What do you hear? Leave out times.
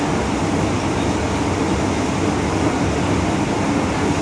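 An MTR M-train (Metro-Cammell electric multiple unit) running through a tunnel, heard from inside the carriage as a steady, unbroken low rumble.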